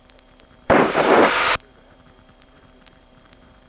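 Cockpit headset audio: a short loud burst of static-like noise opens with a sharp click about a second in and cuts off abruptly under a second later. Around it, a faint steady hum from the aircraft's engine.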